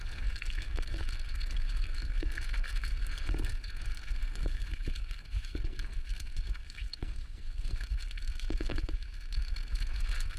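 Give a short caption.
Mountain bike being ridden over a snowy, slushy and muddy trail: tyres running through slush and mud, with many short knocks and rattles from the bike over bumps, under heavy wind rumble on the microphone.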